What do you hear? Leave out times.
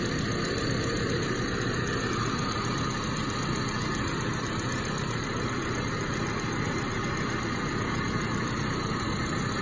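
Ford Bronco's 2.3-litre turbocharged four-cylinder engine idling steadily, heard from the open engine bay.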